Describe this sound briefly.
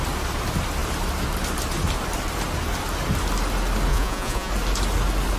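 Heavy rain falling on a car's roof and windshield, heard from inside the moving car.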